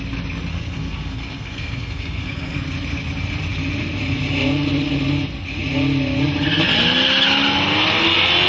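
Two drag-race vehicles, an early-1960s Chevy II two-door and a pickup truck, with engines running at the start line and revved in short blips, then launching: the engine note climbs steeply about five and a half seconds in and keeps rising as they accelerate away, with a hiss of tyres and exhaust.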